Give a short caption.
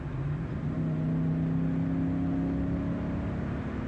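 Ford F-250 Super Duty's gas V8 heard from inside the cab under wide-open-throttle acceleration, with road and engine rumble.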